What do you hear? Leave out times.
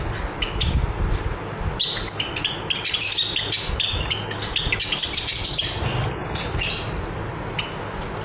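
Several white Java sparrows chirping.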